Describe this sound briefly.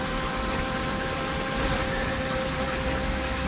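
Steady rush of flowing creek water, an even hiss with a faint steady hum beneath it.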